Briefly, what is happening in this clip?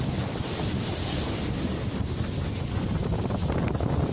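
Wind buffeting the microphone in a steady low rumble, over the wash of small surf breaking on a sandy shore.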